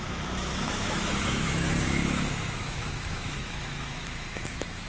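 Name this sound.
vehicle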